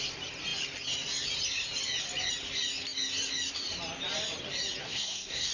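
Many caged birds chirping and squawking at once: a loud, dense chorus of short, overlapping high-pitched calls.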